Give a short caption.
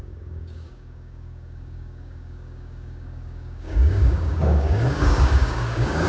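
Audi S4 B9's 2.9-litre V6 through a valved, resonator-delete aftermarket exhaust. A loud rev dies down into a steady, quieter idle.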